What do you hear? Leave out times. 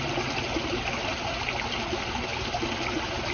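Koi pond water running steadily, a continuous trickle and splash of flowing water.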